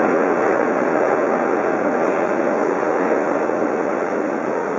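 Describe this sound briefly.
Sausage filling machine running.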